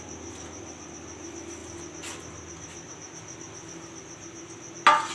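Insect trilling steadily: one high note pulsing fast and evenly. About four and a half seconds in, a sudden loud noisy burst lasting about half a second.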